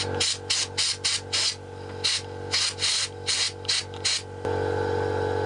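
Compressed-air blow gun fired in quick short blasts, about fifteen of them, blowing out a chainsaw carburettor; the blasts stop about four seconds in. Under them runs a steady mechanical hum that carries on alone after the blasts end.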